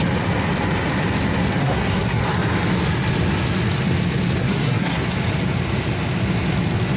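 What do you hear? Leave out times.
Steady low rumble of a car's engine and tyres heard inside the cabin while driving on a rain-wet road, with a fainter hiss of wet tyres and rain over it.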